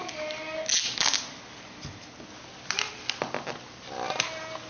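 Duct tape being pulled off the roll in two short, loud rips about a second in, followed by a scatter of clicks and taps as the tape is handled and pressed down onto cardboard.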